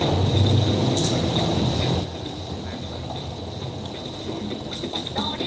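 Audio of a web video clip starting suddenly over the hall's sound system: a loud, noisy rumble for about two seconds, then a quieter steady noise with a thin high whine throughout.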